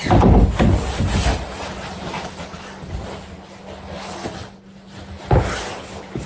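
A closet door pushed shut: a short falling squeak, then a loud knock under half a second in, followed by a second or so of rustling and handling. A second, softer thump comes near the end.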